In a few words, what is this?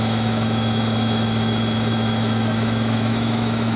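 crane engine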